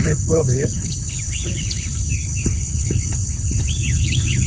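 Steady high drone of insects, with a bird chirping in quick runs of short rising-and-falling notes and a few faint knocks.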